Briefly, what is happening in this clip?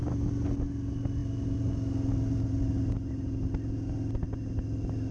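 Cruiser motorcycle engine pulling hard.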